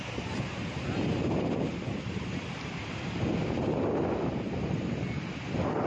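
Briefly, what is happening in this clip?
Wind rushing over the microphone, swelling in about three gusts.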